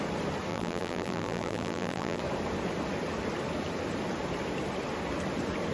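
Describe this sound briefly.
Steady rush of a shallow rocky creek and small waterfall, running water with no let-up.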